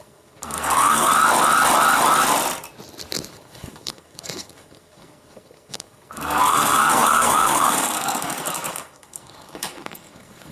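Sewing machine running in two short stitching runs of about two seconds each, sewing down a double-folded hem, with a few small clicks between the runs.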